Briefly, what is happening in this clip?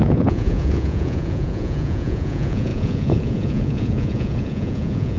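Wind buffeting a microphone mounted on the roof of a moving car.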